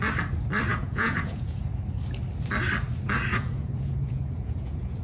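A bird calling in the background: a run of short calls, three in the first second and a half and two more about three seconds in, over a low steady hum.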